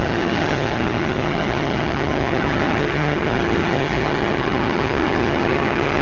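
Boeing 737-800's CFM56-7B jet engines running at taxi power as the airliner taxis past, a steady rush of engine noise.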